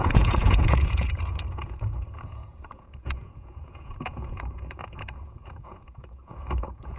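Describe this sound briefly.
Airflow buffeting the microphone of a camera mounted on a hang glider in flight.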